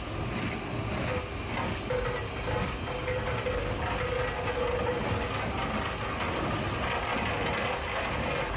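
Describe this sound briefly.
Dryer vent cleaning rod with a rotary brush spinning and rattling inside the duct, mixed with a steady rush of air blowing lint out of the vent hood, and a faint steady motor whine.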